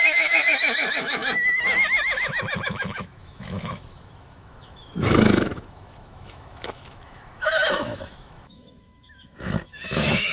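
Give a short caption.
A horse neighing.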